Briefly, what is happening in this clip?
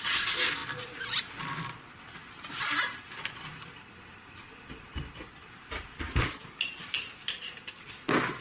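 Irregular clinks, knocks and scrapes of metal parts and tools being handled, with no motor running.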